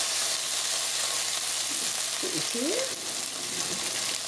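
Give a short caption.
Shredded hash brown potatoes sizzling steadily in hot oil in a nonstick pan, freshly poured in, the sizzle easing slightly as it goes.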